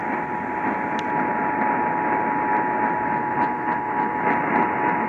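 Emergency Alert System two-tone attention signal (853 and 960 Hz sounded together) held steady, heard through an AM radio under constant static hiss. It signals the start of a Required Monthly Test.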